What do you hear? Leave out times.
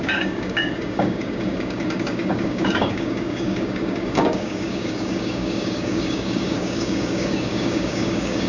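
A hone running in the main bearing bore of a Harley Evolution crankcase: a steady machine hum with scattered clicks and a few short squeaks early on. The stones are cutting the bore to take out its taper and bring it round.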